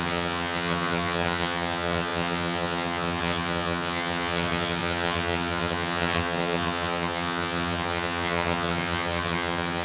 frankfurt a. main, rebstock bath, sauna
in the sauna, footsteps in wet sandals, sounds of the bar
soundmap d: social ambiences/ listen to the people - in & outdoor nearfield recordings